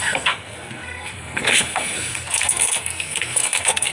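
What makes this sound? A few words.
motorcycle kick-start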